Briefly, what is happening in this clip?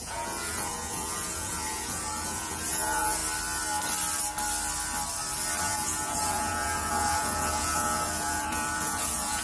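Handheld cordless nano mist sprayer buzzing steadily as it atomizes alcohol disinfectant.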